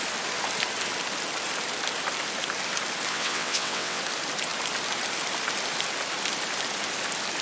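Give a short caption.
Steady rain falling on forest foliage: an even hiss of rain with many single drop hits ticking through it, unchanging throughout.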